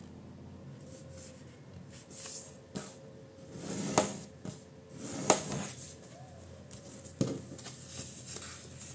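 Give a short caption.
A sheet of A4 printer paper being folded and creased by hand: soft rustles and rubbing swipes as fingers press the fold lines flat.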